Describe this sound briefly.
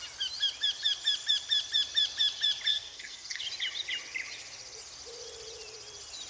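Eurasian wryneck singing.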